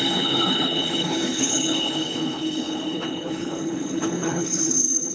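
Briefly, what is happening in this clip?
A pair of Norfolk Southern diesel-electric pusher locomotives moving around a curve, engines running, with steady high-pitched wheel-flange squeal on the curved rail.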